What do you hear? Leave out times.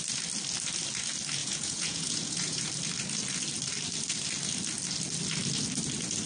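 Steady rain falling: a dense, even hiss of drops speckled with many small ticks.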